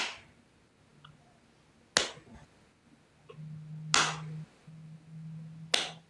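Four sharp clicks or snaps about two seconds apart, with a faint low hum starting about halfway through and stopping just before the last click.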